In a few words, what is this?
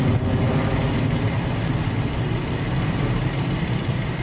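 crane engine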